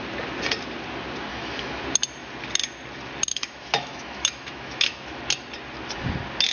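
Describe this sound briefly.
Hand ratchet clicking as a socket turns a bolt on a car's front brake caliper.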